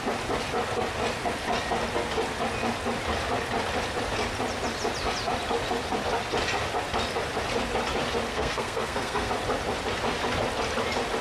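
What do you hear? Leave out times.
Talyllyn Railway narrow-gauge steam train passing with a rhythmic clatter from its wheels, growing fainter as it pulls away. A steady rush of stream water is left underneath.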